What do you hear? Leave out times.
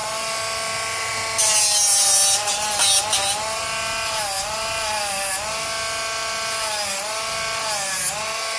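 Cordless Dremel rotary nail grinder running with a steady whine while grinding down a dog's nails, its pitch dipping each time the sanding drum is tapped against a nail.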